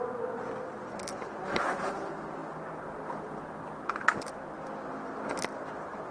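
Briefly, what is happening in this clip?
Airsoft guns firing scattered shots in an indoor arena: about eight sharp cracks at irregular intervals over a steady buzzing hum.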